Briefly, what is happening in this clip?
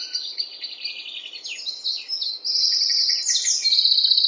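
Several songbirds singing, with overlapping phrases of whistles, trills and chirps.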